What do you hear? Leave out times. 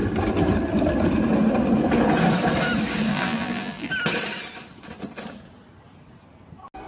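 Wheels of a homemade cart rolling and scraping down an asphalt driveway, with the clatter of a crash and tip-over.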